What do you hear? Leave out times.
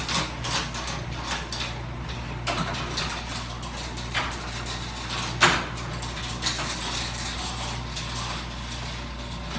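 Sectional impact-glass garage door with aluminium-framed panels being lowered: a steady low hum.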